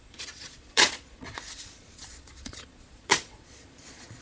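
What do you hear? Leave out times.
Handling noise from a cardboard authenticity card and a shoebox: soft rustling and light scraping.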